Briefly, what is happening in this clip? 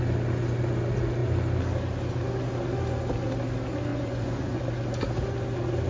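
Pot of napa cabbage and vegetables simmering on a cooktop over a steady low hum.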